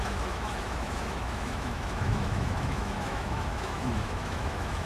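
Steady rain falling: an even hiss.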